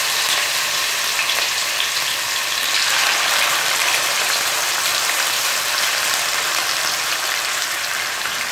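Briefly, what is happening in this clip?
Yogurt-marinated chicken pieces sizzling and crackling in hot oil in a kadhai.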